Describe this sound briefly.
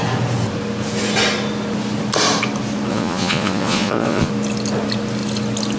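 Kitchen work sounds over a steady hum.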